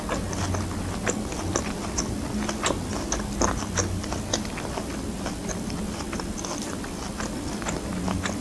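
Close-miked chewing of grilled shashlik meat with the mouth closed: soft, irregular wet clicks and smacks. Near the end a brief rustle as fingers go into the foil tray.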